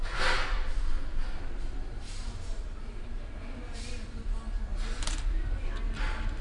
bensberg, overather straße, construction market, metal department
soundmap nrw: social ambiences/ listen to the people in & outdoor topographic field recordings